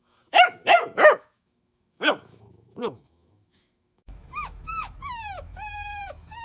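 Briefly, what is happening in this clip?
Puppies barking: a Bernese mountain dog puppy gives short high-pitched barks in small groups.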